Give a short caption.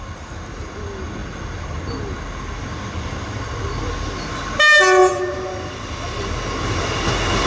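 Northern Class 158 diesel multiple unit approaching and passing.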